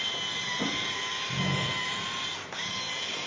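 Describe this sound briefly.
Pepper mill grinding pepper.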